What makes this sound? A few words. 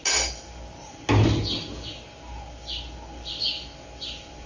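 dishes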